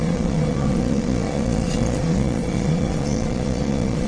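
A steady low machine hum with a constant pitch. Over it come a few faint scrapes of a knife cutting thin dough on a marble rolling board.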